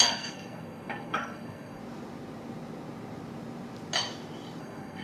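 Metal spoon clinking against glass bowls as batter is spooned out: a sharp clink near the start, two lighter ones about a second later, another clear clink about four seconds in and a faint one near the end.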